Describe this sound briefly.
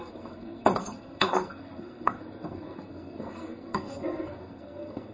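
Metal spoon stirring thick ground lentil batter in a steel bowl, scraping and clinking against the bowl at an irregular pace.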